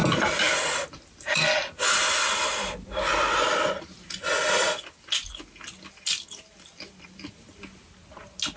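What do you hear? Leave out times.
A person chewing and eating noodle soup close to the microphone.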